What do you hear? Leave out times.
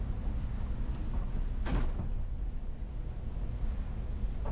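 Iveco Crossway city bus heard from the cab while driving: steady engine and tyre rumble on the wet road, with scattered rattles and knocks.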